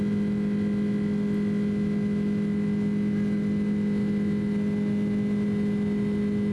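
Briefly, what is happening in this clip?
Boeing 767-300 jet engines and airflow heard inside the passenger cabin while climbing out after takeoff. A steady loud drone with a strong low hum and a few fainter steady tones above it.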